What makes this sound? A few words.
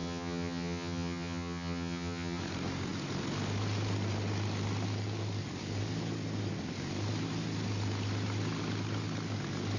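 aero engine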